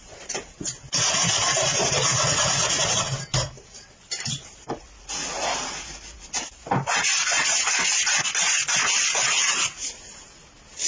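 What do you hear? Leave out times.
Woodworking at a bench.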